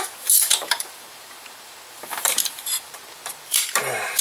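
Spark plug socket on a wobble-joint extension clinking as a spark plug is threaded into the cylinder head by hand: a handful of sharp metallic clicks with quiet gaps between.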